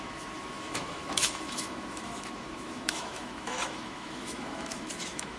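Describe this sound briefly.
Steady machine hum from a foot-pedal-operated press, with scattered clicks and knocks as it is worked and cut plastic film pieces are handled.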